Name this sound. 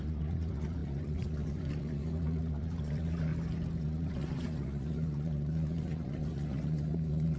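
engine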